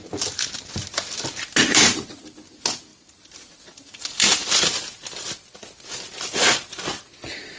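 Plastic courier mailer bag being slit with a utility knife and torn open by hand: irregular bursts of plastic crinkling and tearing, with a short click about two and a half seconds in.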